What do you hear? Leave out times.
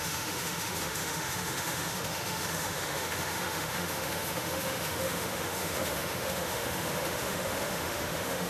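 Kubota DC-105X combine harvester running while harvesting rice.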